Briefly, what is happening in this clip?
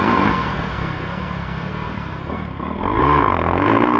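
450 cc four-stroke dirt bike engine being ridden hard, revving up and falling back again and again as the rider works the throttle and gears.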